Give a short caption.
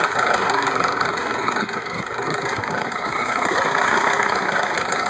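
Long-tail boat engine running steadily as the boat travels along the river, heard from aboard.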